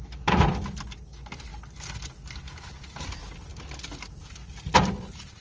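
Two dull knocks inside a car, one about half a second in and one near the end, over a steady low rumble in the cabin.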